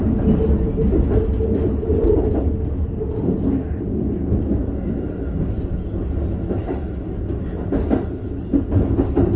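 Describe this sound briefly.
Keikyu 1000 series electric train with Toyo IGBT-VVVF traction equipment, running sound heard inside the car: a steady rumble of wheels on rail with scattered track-joint clicks and a motor hum.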